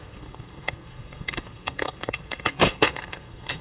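Nerf Switch Shot EX-3 foam-dart pistol fired once, about three seconds in: a single sharp snap. Light clicks come before and after it.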